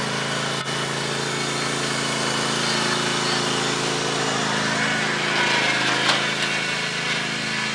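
John Deere LX277 riding lawn tractor's engine running steadily as it drives off, easing slightly near the end, with one short click about six and a half seconds in.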